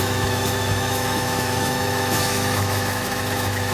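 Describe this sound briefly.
Valtra A93 tractor's diesel engine running steadily, driving a PTO-powered Agrimaster KP2600 flail mower that is cutting grass.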